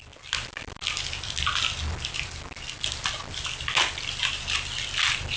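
Thin plastic wrapper of a drinking straw crinkling and tearing as it is pulled off by hand: irregular crackles, with one sharp snap about four seconds in.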